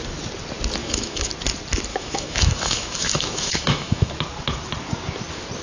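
Hands massaging a man's face and head close to the microphone: fingers rubbing and pressing on skin and hair, making faint scattered clicks and crackles, with one sharper click about two-thirds of the way through.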